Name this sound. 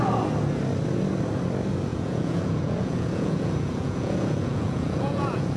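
motorcycle engine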